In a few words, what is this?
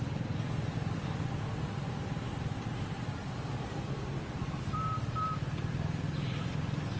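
vehicle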